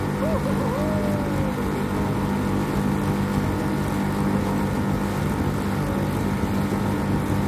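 Boat motor running at a steady speed while underway, a constant drone with a rush of water and wind. A short wavering whistle rises and falls about half a second in.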